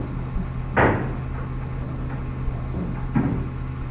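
Steady low hum of an old recorded lecture, with a short knock about a second in and a fainter one a little after three seconds.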